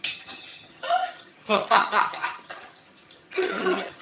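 Two people laughing in short bursts with pauses between them.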